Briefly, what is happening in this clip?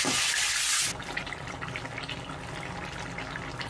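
Pieces of fish frying in hot mustard oil in an aluminium wok.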